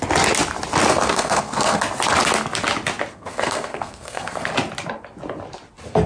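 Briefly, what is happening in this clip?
Rustling of a canvas tote bag and crinkling of its contents as they are pulled out and handled.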